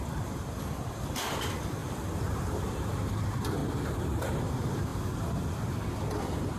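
A handful of sharp knocks and clatters as a metal-framed folding table is set down and shifted on a tiled floor, the loudest about a second in. A steady rumble of street traffic runs underneath.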